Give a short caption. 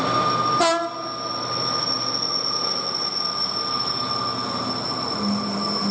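DB Cargo Class 66 diesel locomotive, with its two-stroke EMD engine, passing under power at the head of a freight train, with a steady high whine over the rumble.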